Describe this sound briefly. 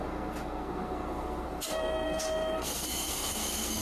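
Hitachinaka Seaside Railway diesel railcar pulling away.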